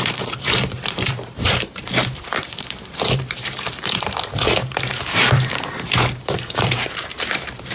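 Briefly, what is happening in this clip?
Hands squeezing and kneading a large mass of glossy slime in a plastic tub: a dense, irregular run of wet crackles, clicks and squelches.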